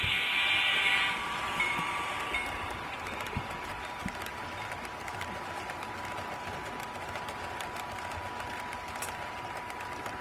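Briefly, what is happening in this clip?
An HO scale model diesel locomotive's sound system blows its horn in a long, long, short, long pattern, the grade-crossing signal. A steady hum from the locomotive runs underneath.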